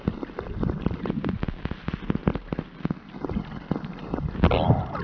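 Underwater sound picked up through a waterproof action camera's housing as it moves through shallow water: irregular clicks and knocks of water against the housing, with a louder rushing splash near the end.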